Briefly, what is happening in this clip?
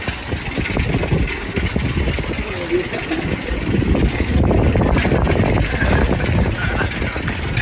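Outdoor ambience heard while cycling.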